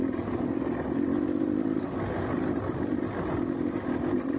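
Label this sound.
motorcycle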